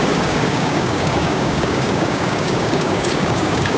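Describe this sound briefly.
Small rocky mountain stream, swollen after heavy rain, rushing and splashing over stones and little cascades in a steady wash of water. It grows somewhat louder in the latter part.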